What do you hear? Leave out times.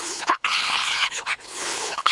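Exaggerated eating sounds: biting and tearing into a whole roasted turkey, with wet smacking and chewing over noisy breaths. The eater gives a few short rising squeaky vocal sounds.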